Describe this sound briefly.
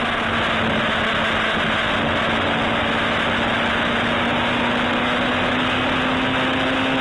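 Hillman Imp race car's rear-mounted four-cylinder engine, heard loud from inside the cabin, held at steady high revs.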